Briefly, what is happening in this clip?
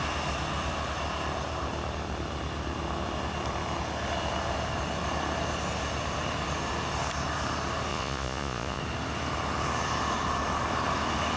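Bombardier CRJ700's two tail-mounted GE CF34 turbofans running at taxi power.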